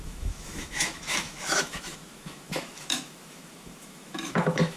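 Chef's knife cutting raw partridge breast on a wooden chopping board while sinew is trimmed from the fillets: a string of short scrapes and taps of the blade against the board, with a denser cluster about four seconds in.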